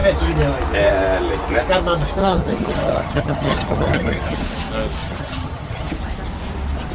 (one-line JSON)
{"description": "Italian guy in front of his shop", "latitude": "53.56", "longitude": "9.96", "altitude": "18", "timezone": "Europe/Berlin"}